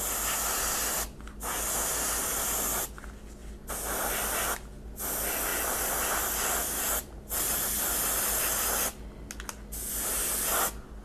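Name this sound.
airbrush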